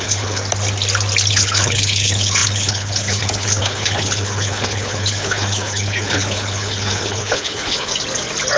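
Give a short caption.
Whirlpool front-loading washing machine on a rinse cycle: water sloshing and splashing in the turning drum as a blanket tumbles.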